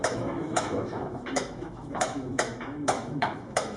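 Wooden chess pieces clacking down on a wooden board and chess-clock buttons being slapped, in a quick alternating blitz rhythm of about two to three sharp knocks a second.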